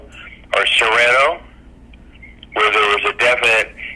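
A man talking, with a pause of about a second midway through.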